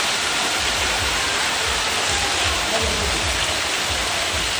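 Steady rain falling on trees and foliage, with an uneven low rumble from about a second in.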